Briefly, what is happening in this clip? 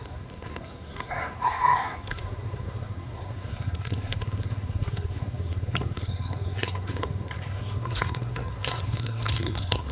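Close-miked chewing of a soft sweet, with many wet mouth clicks and smacks over a low rumble from the mouth.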